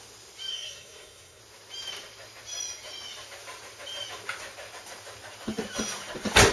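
Birds chirping outside the open doorway, then a heavy wooden door swung shut with one loud thump near the end, with a few lighter knocks just before it.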